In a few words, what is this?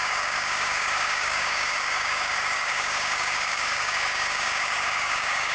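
engine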